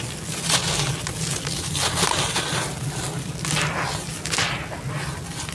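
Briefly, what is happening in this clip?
Handfuls of dry, crumbly red dirt poured and crushed by hand in a basin.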